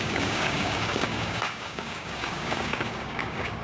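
Rustling and crinkling of a paper takeout bag and a clear plastic clamshell food container being handled, with scattered small clicks and one sharp click about one and a half seconds in.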